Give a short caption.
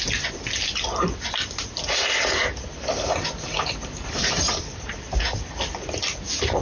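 Close-miked eating sounds: wet chewing and lip-smacking as mouthfuls of rice and curry are eaten by hand, in many short clicky ticks.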